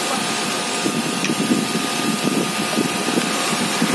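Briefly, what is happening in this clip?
Steady machine running noise: a low, unsteady rumble with a faint constant whine over it, going on without a break.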